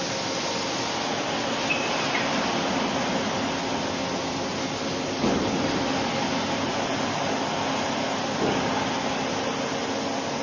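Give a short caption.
Steady mechanical hum of running machine-shop machinery, with a few faint knocks.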